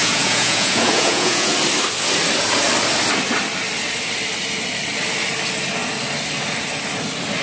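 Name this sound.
car alarm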